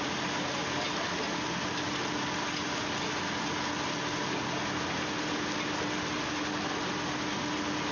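Heavy machinery of a menhaden purse-seine boat, its engines and fish pump, running with a loud, steady drone and a held hum while the pump hose draws fish from the net.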